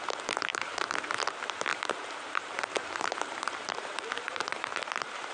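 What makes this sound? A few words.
rain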